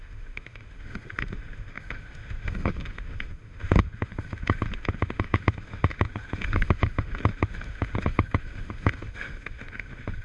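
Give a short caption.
Mountain bike riding fast down a loose, rocky gravel track. The tyres crunch over stones while the bike rattles with many sharp knocks, heard up close through the handlebar-mounted camera.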